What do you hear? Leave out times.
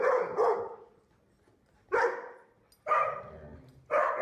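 Dog barking repeatedly during play: about nine sharp barks in quick runs of one to three, with short pauses between the runs.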